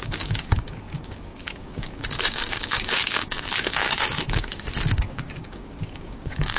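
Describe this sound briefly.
Foil wrapper of a Topps Chrome trading card pack crinkling and being torn open in gloved hands.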